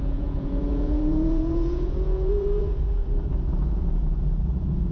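Sheepey Race-tuned McLaren 570S twin-turbo V8 under full-throttle acceleration, heard from inside the cabin: a loud low rumble with the engine note climbing steadily for about three seconds, then dropping back.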